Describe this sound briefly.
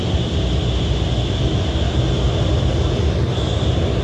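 Alsthom diesel-electric locomotive and its passenger coaches running slowly: a steady low engine drone and rumble that grows a little louder.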